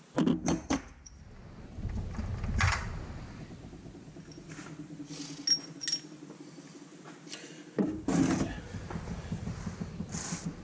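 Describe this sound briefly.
Metal hand tools clinking and knocking against an aluminium Yamaha YXZ1000 transmission case as a part is worked loose, in scattered sharp knocks.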